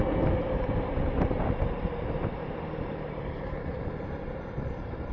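Honda Ruckus 49cc four-stroke single-cylinder scooter engine running while riding, picked up by a mic inside the rider's helmet with heavy low wind rumble. The engine note is steady and eases off slightly in the second half.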